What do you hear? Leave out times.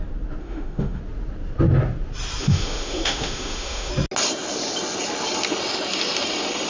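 A few light knocks.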